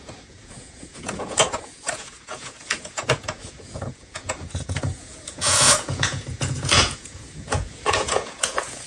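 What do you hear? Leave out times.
Irregular clicks, taps and short scrapes of hands working the glued plastic front panel of an onn. large Bluetooth speaker loose.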